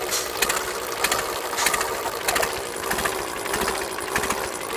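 Yanmar 4CHS-T turbocharged four-cylinder marine diesel engine running at a steady speed, with short repeated knocks over its hum.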